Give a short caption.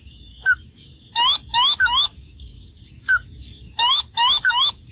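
Ruddy-breasted crake calls.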